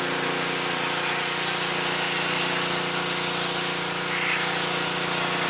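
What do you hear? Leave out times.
Pressure washer running steadily under a loud, continuous hiss of its high-pressure water jet blasting the car's rear window and trim.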